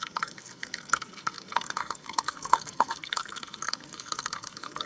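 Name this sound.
spring water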